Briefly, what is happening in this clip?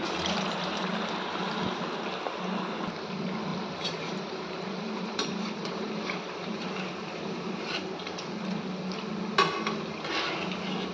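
Fritters deep-frying in a steel kadai of hot oil, a steady sizzle.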